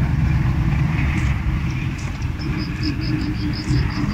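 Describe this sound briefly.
A steady low rumble.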